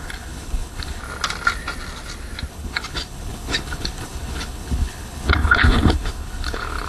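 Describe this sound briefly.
Scattered rustling, light clicks and scrapes from a handheld camera being moved about. The noise comes in a few short bursts.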